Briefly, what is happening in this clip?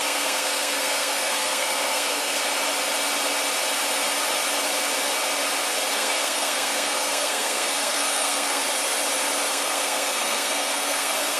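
TIG welding of a thick stainless steel turbo flange.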